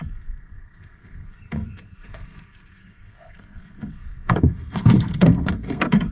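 A cluster of sharp knocks and thumps against a metal john boat's hull and floor, starting about four seconds in and lasting about two seconds, after a quieter stretch of small scattered clicks.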